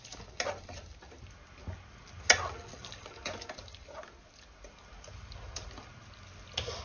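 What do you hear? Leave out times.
A spoon stirring and scraping a pan of tomato gravy thinned with bottle-gourd water, with a faint sizzle underneath.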